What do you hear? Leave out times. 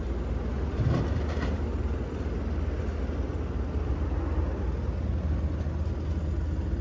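Steady street traffic rumble.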